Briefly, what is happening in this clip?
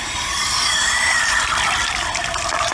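Water running from an outdoor spigot into and over a conch shell as it is rinsed out.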